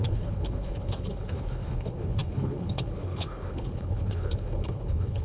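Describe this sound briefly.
Inside an Audi Q5 while driving: steady low engine and road rumble, with scattered faint ticks.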